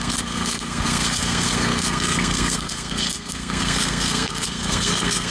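A pair of Clydesdale horses pulling a plough through a field: irregular clicks and rattles from the harness and trace chains as they walk, over a steady low hum.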